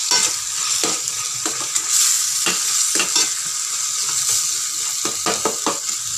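Onions and tomatoes sizzling as they sauté in oil in a stainless steel kadai, a steady frying hiss. A steel ladle stirs them, scraping and clicking against the pan at irregular moments.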